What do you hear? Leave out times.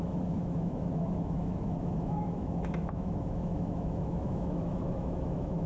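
An electric motor-driven machine running steadily with a constant low hum and a faint steady tone above it.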